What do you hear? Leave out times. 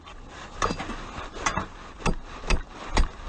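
Ice chisel (spud bar) chopping into lake ice.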